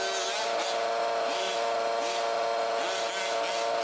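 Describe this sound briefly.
Small two-stroke petrol engines of 1/5-scale RC off-road trucks running, one holding a steady idle while others rev up and down over it.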